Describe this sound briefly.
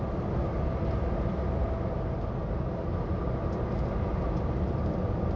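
Steady engine and road noise inside a moving truck's cab.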